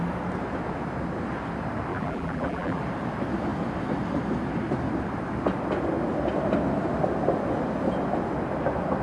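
Tatra T3 tram running along its track, its running noise growing louder about halfway through, with a few sharp clicks near the middle.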